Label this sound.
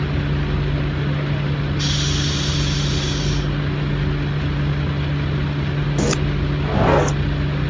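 train engine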